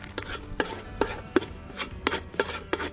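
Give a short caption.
A spatula stirring and scraping in a pan of frying garlic and shallots.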